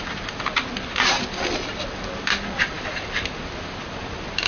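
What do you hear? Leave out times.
Clear plastic CD jewel case being handled and opened on a wooden table: irregular plastic clicks, taps and light scrapes.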